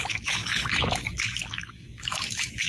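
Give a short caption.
A wet cast net being hauled out of shallow water onto a mud bank: water trickling and splashing off the mesh, with irregular sloshes and squelches of mud.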